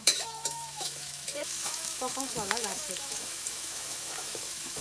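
Sliced onions sizzling in an iron wok over a wood fire as a metal ladle stirs them, with a sharp clank of the ladle against the pan about a quarter second in. Short wavering calls sound now and then in the background.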